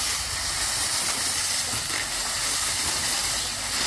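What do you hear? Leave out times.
Ripe rice stalks being cut and gathered by hand.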